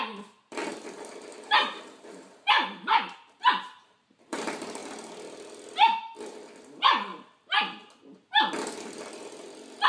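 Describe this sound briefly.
Small dog barking, about a dozen short, sharp barks in irregular clusters.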